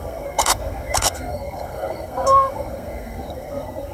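A DSLR shutter firing twice, two sharp clicks about half a second apart, then a short faint honk from a Canada goose about two and a half seconds in.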